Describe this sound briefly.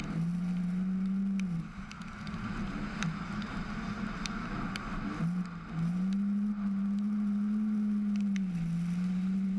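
Drift car's engine heard onboard, its revs rising and falling as the car slides through corners.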